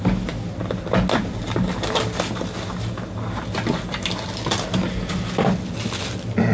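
A trading-card box and its wrapping being torn open and handled by hand: scattered crinkles, light rips and small knocks, the sharpest about half a second in.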